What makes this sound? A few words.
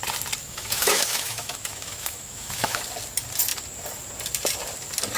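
rustling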